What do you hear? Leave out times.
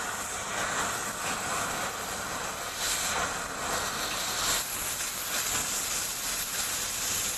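Oxy-fuel cutting torch hissing steadily as its flame and oxygen jet cut through steel plate.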